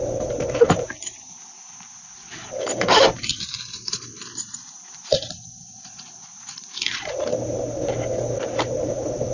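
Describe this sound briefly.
Hands rubbing and turning over silicone character-shaped cases, making several bursts of scraping, crunching handling noise.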